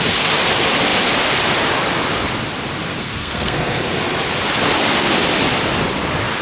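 Small sea waves breaking and washing on a shingle beach, the surf swelling twice.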